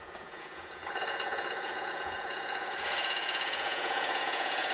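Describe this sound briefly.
A bedan cutting a sizing groove into a spinning cherry blank on a wood lathe, bringing it down to a 2-inch diameter.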